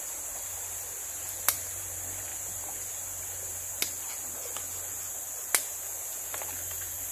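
Steady high-pitched drone of forest insects, broken by three sharp clicks about two seconds apart and a couple of fainter ticks.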